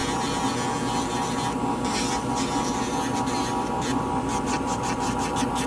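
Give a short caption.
Electric podiatry nail drill with a dust-suction hose running at a steady hum, its burr filing down a curled ingrown great toenail, with irregular scratchy grinding as it meets the nail.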